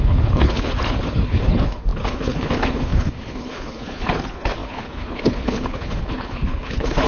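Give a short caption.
Mountain bike rolling along a dirt trail.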